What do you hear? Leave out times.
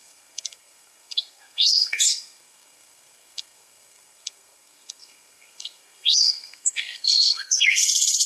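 Small birds chirping: a few short, scattered high calls.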